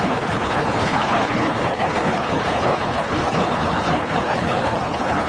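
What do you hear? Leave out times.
Heavy quarry machinery at work: a dense, steady rumble and rattle of diesel earthmoving equipment and rock being handled.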